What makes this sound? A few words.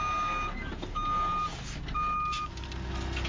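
dump truck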